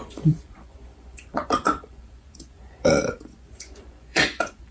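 A person making short throat and breath sounds, four or five of them about a second apart, the last ones loudest: a reaction to the burn of a Carolina Reaper hot wing.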